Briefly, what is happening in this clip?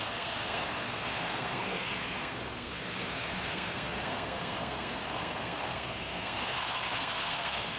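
Airbrush spraying white paint as a zenithal highlight layer: a steady hiss of air and paint.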